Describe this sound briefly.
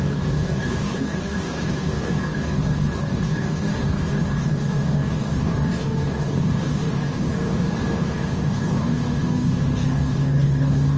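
Volgabus 5270G2 city bus heard from inside the passenger cabin while driving.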